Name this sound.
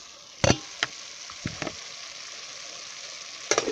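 cooking pot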